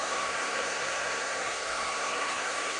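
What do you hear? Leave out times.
Hair dryer running steadily, blowing poured acrylic paint outward across a canvas. A steady rush of air carries a thin whine.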